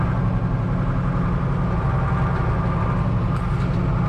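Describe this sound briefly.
Case tractor engine running steadily, heard from inside the cab, with a few sharp knocks and rattles.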